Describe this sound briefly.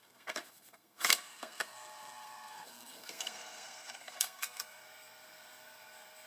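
Sony 10-disc CD changer mechanism running through a cycle. A few small clicks come first.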